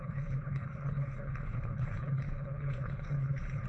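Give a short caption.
Steady rolling rumble of a mountain bike riding a dirt and gravel track, heard through a GoPro HERO 3 camera housing, with many small ticks from grit and stones under the tyres.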